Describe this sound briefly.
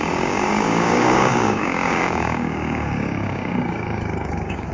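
A Kawasaki Barako motorcycle tricycle's single-cylinder engine running through a homemade 'chicken pipe' exhaust tip, a modification meant to give the exhaust a crisp, crackly note.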